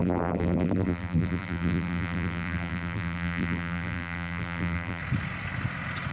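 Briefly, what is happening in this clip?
Compact diesel tractor's engine running steadily as it pulls a rotary cutter through tall weeds.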